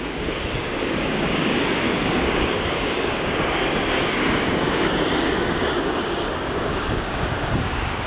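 Sea waves breaking and washing over shore rocks in a steady rush, with wind buffeting the microphone.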